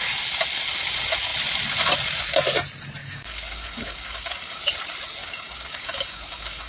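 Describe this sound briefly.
A thick red stew base frying faintly in an aluminium pot as it is stirred with a spoon, the spoon knocking against the pot now and then.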